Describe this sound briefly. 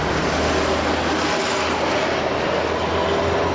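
Jet engines of a Boeing 737-800 at takeoff power as it climbs away, a loud steady rumble with a whine that falls in pitch as it passes.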